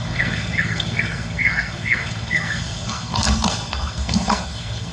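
Outdoor animal calls: a quick run of six short chirps, each falling in pitch, followed by a few sharp clicks or snaps.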